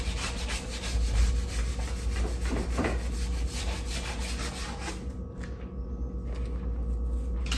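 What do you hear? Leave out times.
A small bristle scrub brush scrubbing a baseboard and tile floor edge in quick back-and-forth strokes, in two long spells with a pause between.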